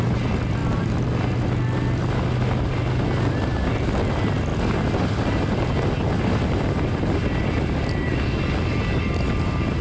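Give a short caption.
Motorcycle engine running steadily at cruising speed under heavy wind rush on the microphone, a continuous even drone.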